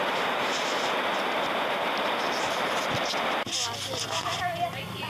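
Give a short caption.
Steady rushing of river water through a rapid over a rocky ledge.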